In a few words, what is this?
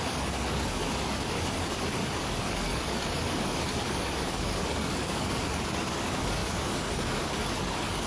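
rain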